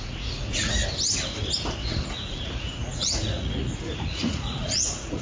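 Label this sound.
songbird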